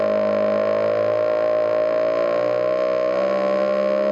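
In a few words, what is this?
theremin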